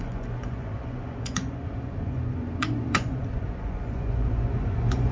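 Small hand tools clicking and tapping against a Samsung A21s phone's screws and frame while its screws are taken out: a handful of sharp, scattered clicks, the loudest about halfway through.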